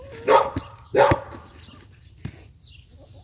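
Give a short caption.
Backyard hens clucking and making drawn-out wavering calls as they forage over a pile of soil.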